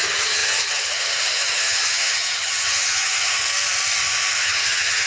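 Zipline trolley pulley running fast along the steel cable, giving a steady whirring hiss throughout the slide.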